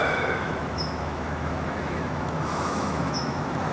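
Steady outdoor background noise with two short high chirps, one about a second in and one just past three seconds, and a brief soft hiss just before the second chirp.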